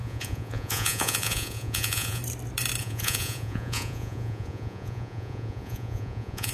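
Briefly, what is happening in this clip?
Small light ticks of a screwdriver working screws on a metal robot-arm bracket.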